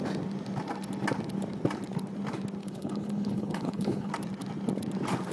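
Alpine coaster sled running fast along its steel tube track: a steady rolling hum from the wheels with frequent sharp clacks and rattles.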